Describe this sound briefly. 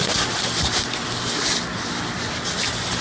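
Rustling of a foam packing sheet as a guitar is handled in its box, with a few sharp clicks and light knocks.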